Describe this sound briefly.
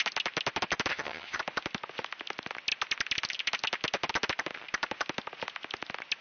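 Japanese house bat (Pipistrellus abramus) calls.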